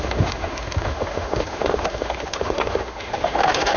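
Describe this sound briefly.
Bicycle rattling over a rough dirt track, heard through a handlebar-mounted phone.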